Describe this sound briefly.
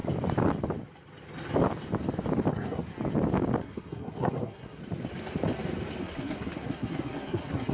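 Fishing boat's engine running steadily, with indistinct voices of the crew over it.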